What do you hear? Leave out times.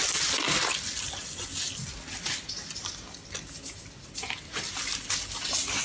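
People chewing and biting into crisp fried food.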